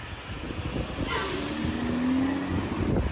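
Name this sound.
car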